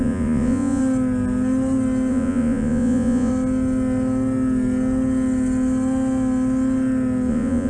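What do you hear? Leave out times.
Snowmobile engine running at high revs while the sled ploughs through deep powder.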